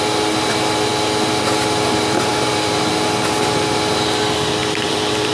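Steady hum of small electric fans running, with a few faint ticks.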